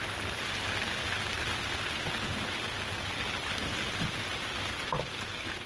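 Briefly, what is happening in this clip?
Steady heavy rain, an even hiss, with a few sharp knocks.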